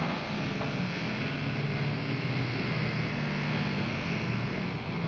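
Alcohol-burning super stock pulling tractor engine running loud and steady at the line, with rapid firing pulses; its sound shifts about four and a half seconds in as the tractor starts forward.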